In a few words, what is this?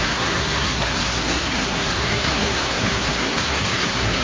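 workshop machinery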